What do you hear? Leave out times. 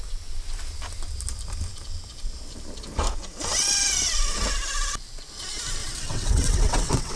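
Traxxas TRX-4M micro RC crawler working over rock: its small electric motor and drivetrain whine, wavering up and down in pitch with throttle and load. Tyres and chassis knock against the rock now and then.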